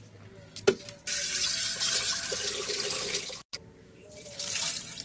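Hot water poured from a cooking pot through a plastic colander, draining boiled kachnar (bauhinia) buds. A sharp knock about half a second in, then a steady pour lasting over two seconds that cuts off suddenly, and a shorter pour near the end.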